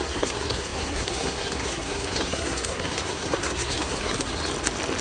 Chemin des Sablons, La Rochelle, France - Tagine cooking in the garden
Tagine cooking in the garden
ORTF DPA 4022 + Rycotte + Mix 2000 AETA + edirol R4Pro
Nouvelle-Aquitaine, France métropolitaine, France, 17 April, ~13:00